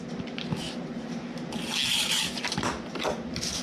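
Adhesive tape being laid onto a square of cardstock: a short rasp of tape pulled and pressed about halfway through, amid light paper handling, with two sharp clicks near the end.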